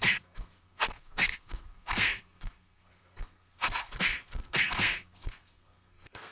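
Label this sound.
cat swatting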